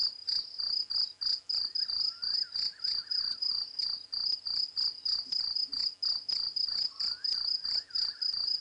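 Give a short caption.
Night-time chorus of crickets: a continuous, high, rapidly pulsing chirp.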